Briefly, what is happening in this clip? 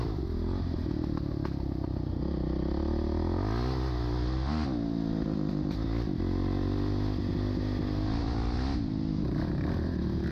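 Honda CRF450X single-cylinder four-stroke dirt bike engine running under load, its revs rising and falling constantly, with clattering and scraping.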